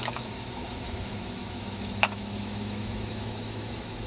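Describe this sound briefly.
Steady low hum and hiss with a few short sharp clicks and taps.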